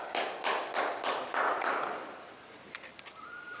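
Hand clapping, steady at about three claps a second, stopping a little before halfway; a single click follows about a second later.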